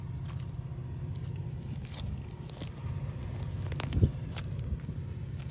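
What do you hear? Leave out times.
Wind rumbling and buffeting on a handheld camera's microphone.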